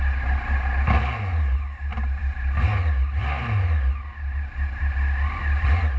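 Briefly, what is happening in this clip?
Superlite single-seat race car engine, heard from its cockpit. A few short throttle blips come first.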